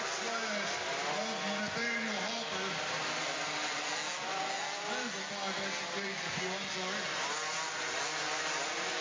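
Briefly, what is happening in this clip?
Several mini quad engines racing at once, their pitch rising and falling again and again as the riders open and close the throttle through the turns of a dirt flat track.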